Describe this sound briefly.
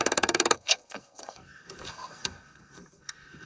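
Quarter-inch ratchet clicking in three bursts of rapid ticks as a fuel line fitting is tightened.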